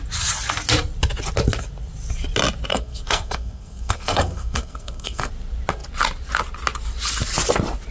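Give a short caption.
Hands handling a plastic Blu-ray keep case and its paper cover sleeve: scattered sharp plastic clicks and snaps.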